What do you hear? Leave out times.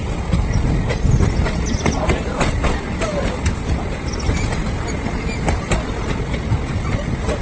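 Passenger train coach running on the rails, heard from its open doorway: a steady low rumble with irregular sharp clacks of the wheels over rail joints.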